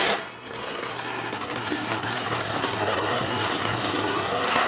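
Monster truck's engine running at a steady low note. A louder rev drops off sharply about half a second in.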